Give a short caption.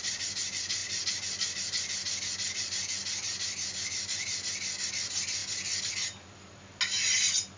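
Sashimi knife being sharpened on a wet whetstone, one side only: rapid back-and-forth scraping strokes of steel on stone.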